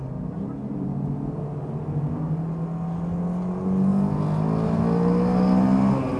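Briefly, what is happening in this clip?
Honda S2000's four-cylinder engine through its Mugen cat-back exhaust, accelerating in a tunnel.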